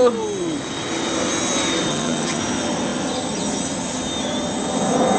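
Gaui 330X quadcopter flying overhead, its electric motors and propellers giving a steady whirring hum with a thin high whine.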